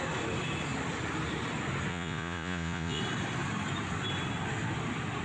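Steady road traffic noise from a busy city street, with a faint click about three seconds in.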